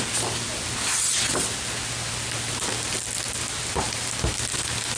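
Paper pages of a hardcover picture book being turned, with two soft swishes, then the book being handled and flipped closed: small ticks and two soft thumps about four seconds in.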